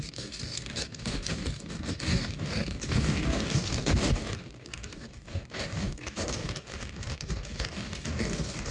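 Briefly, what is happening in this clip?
Plastic poly mailer bag being crumpled and torn open by hand: continuous crinkling and rustling plastic.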